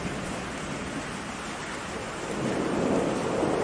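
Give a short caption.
Steady heavy rain with rolling thunder.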